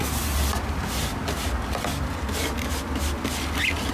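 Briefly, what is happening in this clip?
Hand brush with stiff bristles sweeping loose potting soil and perlite across a wooden tabletop in many quick scratchy strokes, with a few sharper clicks along the way.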